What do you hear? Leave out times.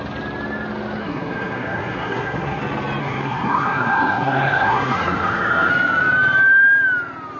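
Police sirens wailing.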